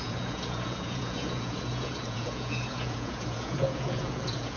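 Water running and splashing in a koi aquarium, over a steady low hum from the tank's pump.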